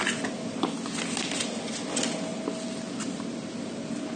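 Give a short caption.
Small cardboard box and paper instruction leaflet being handled and unfolded.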